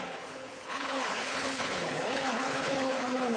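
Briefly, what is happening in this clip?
Hyundai i20 WRC rally car's turbocharged engine revving hard, its pitch rising and falling again and again, as the car pulls out of a snowbank with its front end smashed, wheels spinning and throwing up snow.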